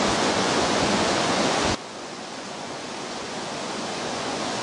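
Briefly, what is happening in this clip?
Waterfall, a steady rush of falling water.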